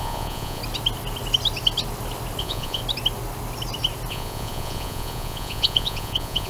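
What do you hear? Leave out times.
European goldfinches calling: short, high chirps and twitters scattered throughout, over a steady low hum.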